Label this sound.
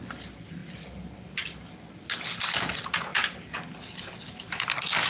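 handling noise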